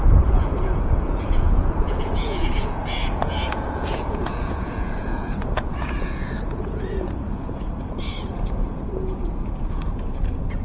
Gull at baltijaam
usual tounbirds at Tallinn are the seagulls
20 April, ~13:00